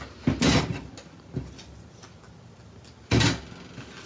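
Tape-runner adhesive rolled along the back of a small paper sentiment strip: two short rasps, one just after the start and one near the end, with faint paper handling between.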